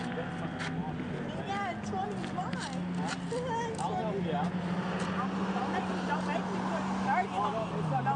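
Race car engines running on the circuit, with one steady engine note that steps down in pitch about seven and a half seconds in, under people chatting in the background.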